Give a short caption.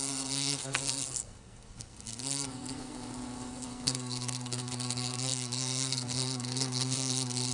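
An agitated fly buzzing loudly and steadily in long drones.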